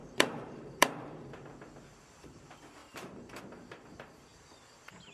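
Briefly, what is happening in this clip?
Hammer striking a wooden brace on a timber roof post.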